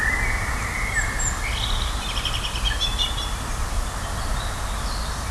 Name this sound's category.
Soundscapes > Nature